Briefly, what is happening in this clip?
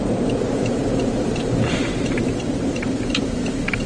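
Steady low road and engine noise inside a Honda CR-V's cabin while driving.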